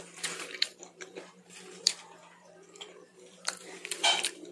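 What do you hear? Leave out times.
Close-up crunching and chewing of raw leafy greens: crisp, irregular bites and chewing.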